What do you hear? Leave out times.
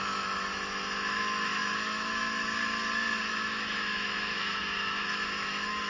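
Yamaha Apex RTX snowmobile's four-cylinder four-stroke engine running at cruising speed.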